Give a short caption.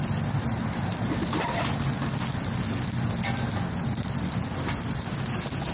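Pinyon juniper wood fire crackling under steaks sizzling on a stainless-steel grill grate. A steady sizzling hiss is broken by scattered pops.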